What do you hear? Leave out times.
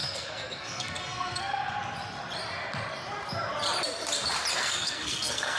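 A basketball bouncing on a hardwood gym floor amid many voices of players and spectators, all echoing in a large hall.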